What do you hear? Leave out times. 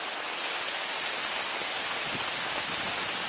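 Heavy rain pouring down on a weeping willow's leaves and the ground: a loud, steady, even hiss with no letup.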